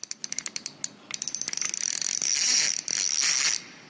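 Ratchet-like clicking, slow at first, speeding up after about a second into a continuous loud buzz that breaks briefly near three seconds and cuts off sharply just before the end.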